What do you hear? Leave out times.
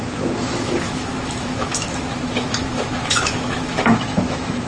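Close-miked wet chewing of a mouthful of cheese-sauce-covered, hot-Cheetos-crusted turkey leg: scattered smacks and clicks.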